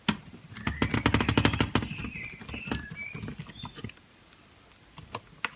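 Small clicks and taps from tiny Phillips screws and a small screwdriver being worked into the plastic case of a Newton MessagePad, with a fast run of clicks from about a half to two seconds in and scattered single clicks after.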